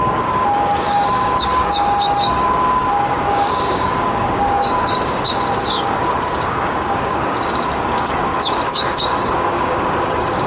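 Male meadow bunting singing: three short phrases of quick, high, down-slurred notes a few seconds apart. A distant two-tone siren alternates high and low in the background, fading about halfway through.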